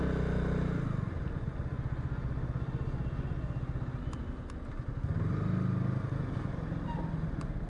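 Yamaha R15 V3's single-cylinder engine running in slow traffic. It is revved up briefly twice, once near the start and again about five and a half seconds in, and runs steadily in between.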